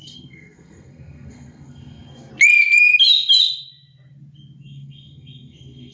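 Chestnut-capped thrush (anis kembang) calling: a loud, brief burst of rising, ringing notes about two and a half seconds in, followed by soft, high twittering. A low steady hum runs underneath.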